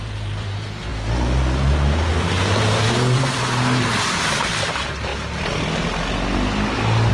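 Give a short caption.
First-gen Dodge Cummins 12-valve turbo diesel running loud through a new 4-inch Diamond Eye turbo-back exhaust.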